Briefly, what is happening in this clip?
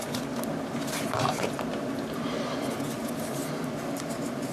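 Fingers handling a small plastic faucet stem and its O-rings: soft scratching and rubbing.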